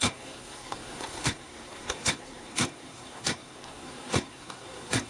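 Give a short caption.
Hammer blows on steel.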